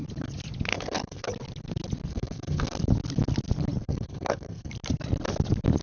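Hands working Indian olives in water inside a metal pot: irregular splashing and sloshing, with the olives knocking and scraping against the pot's sides.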